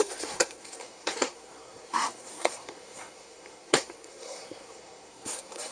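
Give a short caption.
VHS tapes in plastic cases being handled and set down: irregular light clacks and short rustles.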